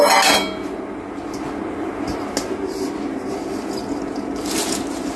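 Shredded savoy cabbage being tipped from a metal bowl into a cast-iron casserole of diced smoked bacon in hot olive oil. There is a brief loud rustle right at the start, then a faint steady background with small ticks, and a rustle of the leaves going in about four and a half seconds in.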